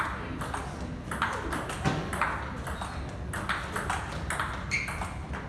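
Table tennis rally: the ball clicking back and forth off rubber paddles and the Donic table in quick, irregular knocks, with a louder hit near the end.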